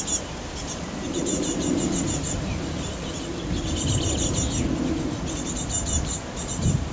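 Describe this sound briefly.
Small songbirds singing in the surrounding bushes.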